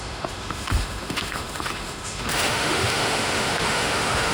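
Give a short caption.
Footsteps on a dirt trail, a few soft, irregular steps.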